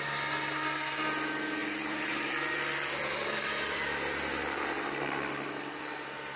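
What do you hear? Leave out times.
Align T-Rex 700 radio-controlled model helicopter flying, its rotor and motor whining at a pitch that rises and falls as it passes and manoeuvres.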